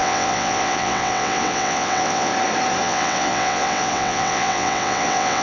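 CNC machine cutting a metal part under flood coolant: a steady machining whine from the spindle and cutter over the hiss of coolant spraying.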